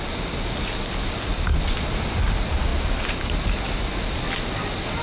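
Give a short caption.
Crickets calling in a steady, high-pitched chorus.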